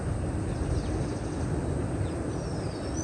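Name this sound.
birds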